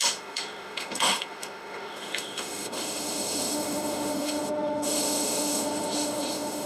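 A few sharp metal clicks and knocks as the lathe chuck is worked with a chuck key. Then the wood lathe runs for about five seconds with a steady hum, with the hiss of the vase's base being sanded against a pad spinning in the chuck, and winds down near the end.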